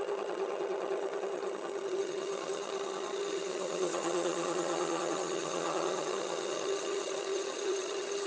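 SC2 mini lathe running with a steady whine while a parting tool is fed by hand into a 28 mm aluminium rod. The hiss of the cut grows louder about two seconds in.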